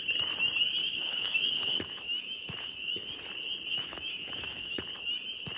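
Chorus of spring peepers: a steady, high, shrill peeping that never lets up, with scattered irregular clicks and crackles over it.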